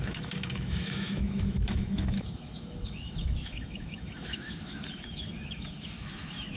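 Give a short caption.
Birds chirping in many quick falling notes over a steady high-pitched drone.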